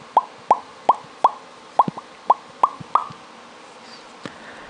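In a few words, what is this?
pops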